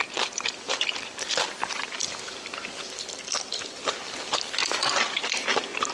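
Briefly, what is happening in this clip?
Close-miked eating sounds: chewing and crunching bites, with scattered small clicks of chopsticks and spoons on ceramic bowls.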